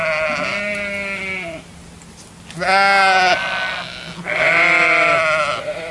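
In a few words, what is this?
sheep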